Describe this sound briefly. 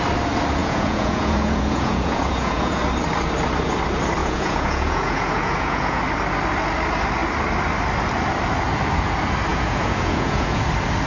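Volvo B10M bus's six-cylinder underfloor diesel engine running steadily as the bus pulls away and drives off, with tyre hiss from the wet road.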